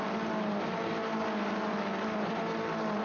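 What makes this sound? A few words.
race cars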